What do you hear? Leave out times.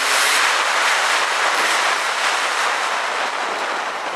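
Dirt bike engine revving up and shifting through the gears.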